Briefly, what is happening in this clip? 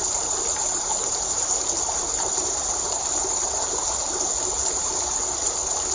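Steady running water, a continuous splashing hiss of water flowing into a garden fish pond.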